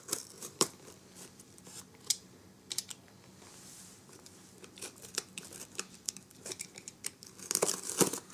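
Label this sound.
box cutter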